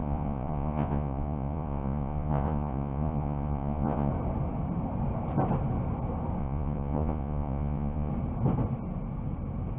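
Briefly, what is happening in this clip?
Newag Impuls electric multiple unit running steadily, heard from the driver's cab.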